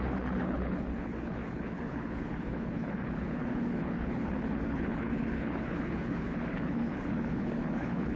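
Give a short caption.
Vickers Wellington bomber's twin engines droning steadily in flight.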